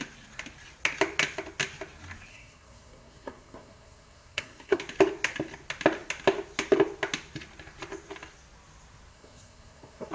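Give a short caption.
Bursts of rapid plastic clicking and tapping from a clear plastic pitcher as soap batter is poured and scraped out into a silicone soap mold, in three clusters with scattered single ticks between them.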